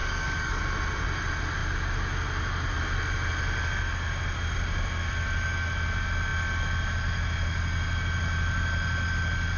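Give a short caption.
2TE10M diesel locomotive's two-stroke diesel engine running under way, heard inside the cab: a steady heavy low drone with a high whine over it.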